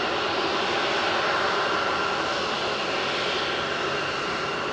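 RC-135W Rivet Joint's CFM56 (F108) turbofan engines running at taxi power as the jet rolls along the taxiway: a steady jet rush with a faint whine on top.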